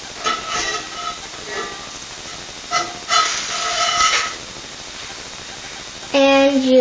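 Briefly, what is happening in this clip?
Spatula clinking and scraping against a cast-iron skillet a few times, some strokes leaving a brief metallic ring.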